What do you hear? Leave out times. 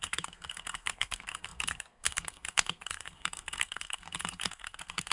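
Fast typing on a custom Bakeneko mechanical keyboard with GMK Red Samurai doubleshot ABS keycaps on JWK JWICK Yellow Pro linear switches, built with PE foam and a tape mod.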